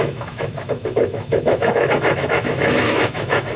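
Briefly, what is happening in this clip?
A man panting heavily through his mouth in pain from an extremely hot chili chip.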